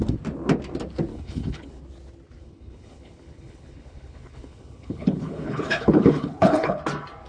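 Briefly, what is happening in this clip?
Repeated thuds, knocks and clattering, as of objects being handled and moved about.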